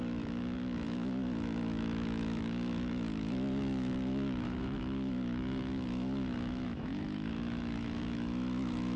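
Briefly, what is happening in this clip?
Dirt bike engine running while riding.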